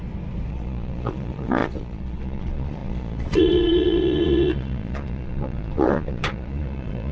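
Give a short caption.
Steady low rumble of slow traffic heard from inside a car's cabin.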